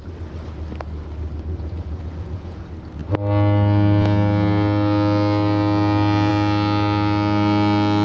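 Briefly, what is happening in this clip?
A ship's horn sounds one long, deep blast.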